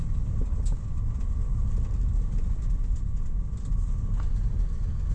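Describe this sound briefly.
2004 GMC Savana 3500 dually box van driving, heard from inside the cab: a steady low engine and road rumble with a steady mid-pitched hum and scattered light clicks and rattles.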